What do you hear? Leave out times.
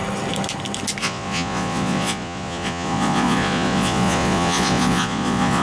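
Irregular small clicks and taps of the plastic and metal parts of a Nikon Coolpix S7000 compact camera being handled and fitted together during reassembly.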